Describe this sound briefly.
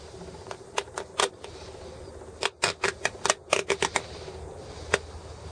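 Small steel parts and an open-end spanner clicking and tapping against a Sturmey-Archer S5C hub's axle as the nuts and washers are fitted by hand. A few single clicks.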